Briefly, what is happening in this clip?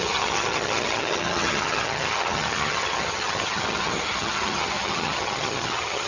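Tri-ang R250 model diesel locomotive running round the track with three coaches.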